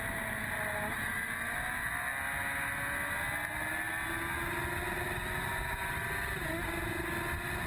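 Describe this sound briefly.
2004 Yamaha R1's inline-four engine at speed on a race track, its pitch rising and falling as it is ridden through the gears and corners.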